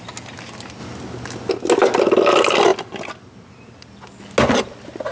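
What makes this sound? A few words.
toy bins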